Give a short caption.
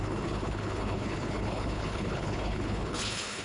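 Ballast regulator's diesel engine running steadily.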